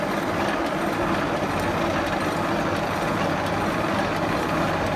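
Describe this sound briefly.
An automatic welded roll-mesh wire welding machine running.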